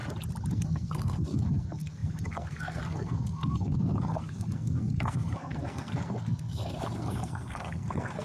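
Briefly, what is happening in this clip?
Small waves lapping and knocking against the hull of a plastic sit-on kayak.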